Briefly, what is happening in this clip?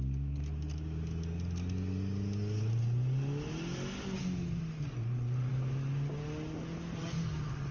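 Volkswagen Jetta fitted with a K04 turbocharger, accelerating hard through the gears, heard from inside the cabin. The engine's pitch climbs in three pulls and falls at each shift. A thin turbo whistle rises with each pull, and a burst of hiss comes at each shift.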